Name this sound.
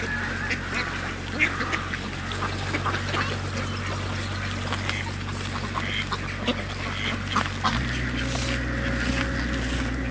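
duck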